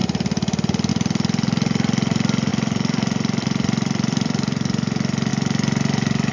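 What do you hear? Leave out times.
Small engine running steadily with a pulsing, knocking beat.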